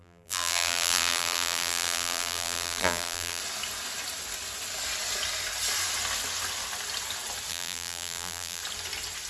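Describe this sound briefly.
Boneless fish fillets frying in hot oil in a wide aluminium pan.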